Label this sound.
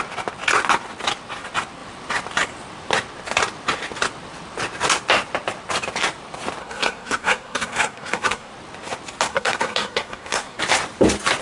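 masking tape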